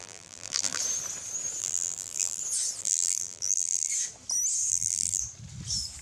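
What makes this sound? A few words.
macaque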